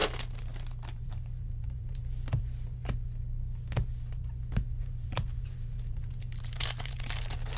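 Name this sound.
card pack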